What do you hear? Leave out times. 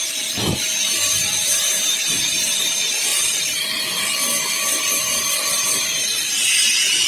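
A high-speed dental handpiece runs a diamond bur (the 'stone') that grinds depth grooves into a typodont molar during occlusal reduction for a full metal crown preparation. It makes a steady high whine with a grinding hiss whose high tones shift several times as the bur works.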